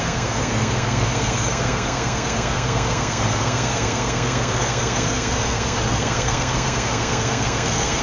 SBG, El Pujol - Siega
En las dos primeras semanas de Julio tiene lugar la siega en prácticamente todos los campos de la zona. Aquí una segadora realizando su faena en el campo cercano a El Pujol. WLD
St Bartomeu del Grau, Spain, 17 July